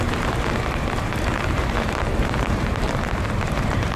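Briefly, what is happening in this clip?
Boeing 747's four jet engines running at takeoff power on the takeoff roll.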